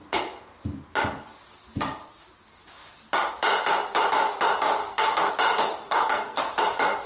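Princess SG9 carbon field hockey stick tapping a hard hockey ball while dribbling: a few scattered taps, then from about three seconds in a fast, even run of sharp knocks, about four a second, as the stick head pushes the ball quickly from side to side.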